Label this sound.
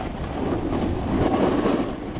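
snowboard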